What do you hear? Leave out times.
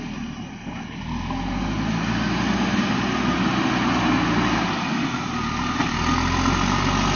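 A JCB backhoe loader's diesel engine working, revving up and down as the loader lifts and tips soil into a tipper truck.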